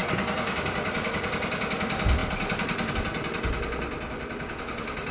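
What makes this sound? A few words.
machine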